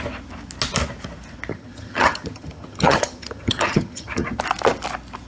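A small cardboard product box handled by hand: irregular short rubbing and scraping swishes of fingers and cardboard, with a few light clicks, as the box is turned over.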